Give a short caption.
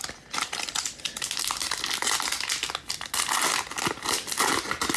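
Foil wrapper of a 2019 Panini Prizm football card pack crinkling and tearing as it is ripped open by hand.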